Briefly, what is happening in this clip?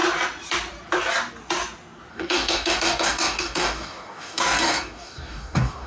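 Cooking clatter: metal utensils clinking and scraping against a pan and spoon rest in scattered bursts.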